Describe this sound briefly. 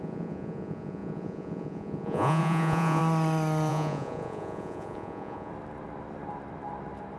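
HPI Baja 5T RC truck's 26cc two-stroke gas engine running and revving.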